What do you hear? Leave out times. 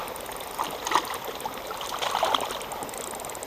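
A hooked fish splashing at the water's surface as it is drawn toward a landing net, a few short irregular splashes over a steady rushing background.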